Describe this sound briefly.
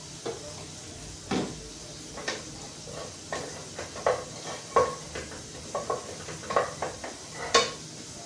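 A steel stew pot sizzling and hissing steadily on a portable gas burner.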